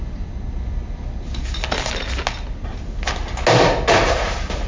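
A sudden heavy thud a little past halfway, followed by two softer knocks, over a low steady hum with a few faint scuffs before it.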